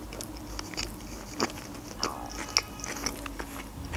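Close-up chewing of a mouthful of fast food: wet mouth clicks and a few crisp crunches, the loudest about a second and a half and nearly three seconds in, over a faint steady hum.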